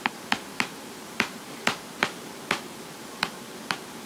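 Hard plastic stylus tip tapping and clicking on a tablet screen while handwriting, about nine sharp, irregularly spaced clicks.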